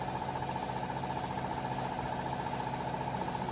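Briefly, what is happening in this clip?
A TCM vertical hydraulic baler's electric motor and hydraulic pump running with a steady hum.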